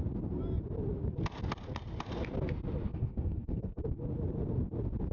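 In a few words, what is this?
grenade machine gun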